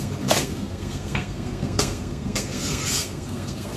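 A metal ladle scooping in a steel pot of hot asparagus water: a handful of short splashes and scrapes as soggy bread-roll pieces are lifted out, over a steady low hum.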